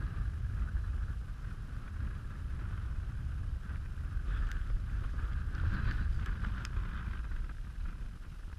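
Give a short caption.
Wind blowing over the microphone of a camera set on open snow: a steady low rumble with a faint hiss above it.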